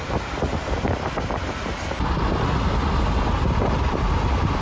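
Wind buffeting the microphone over traffic noise: a loud, rushing rumble with gusty thumps, changing character about two seconds in.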